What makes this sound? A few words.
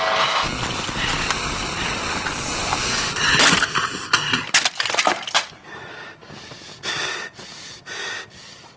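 breathing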